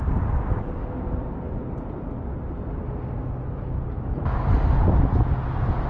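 City street ambience: a steady rumble of traffic with wind on the microphone. About four and a half seconds in, the sound changes abruptly to a brighter, nearer mix.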